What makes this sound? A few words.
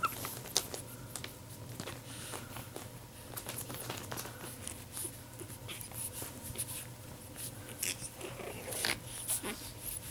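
dog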